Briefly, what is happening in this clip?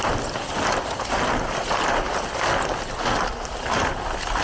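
Coil of black plastic drip-irrigation tubing being unrolled by hand on dry corn straw.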